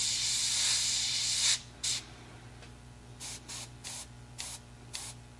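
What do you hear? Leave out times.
Gravity-feed airbrush spraying zinc-chromate-yellow paint, thinned with Mr. Rapid Thinner, in bursts of hiss.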